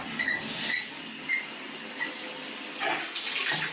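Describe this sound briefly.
Shower water running in a steady spray, with a few scattered knocks and clatters.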